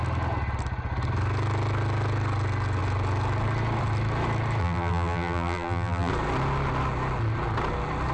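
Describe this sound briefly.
Arctic Cat 250 ATV engine running under way on a trail ride, its engine note rising and falling as the throttle changes.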